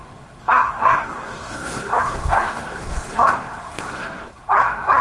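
A hunting laika barking repeatedly, about seven short barks at an irregular pace.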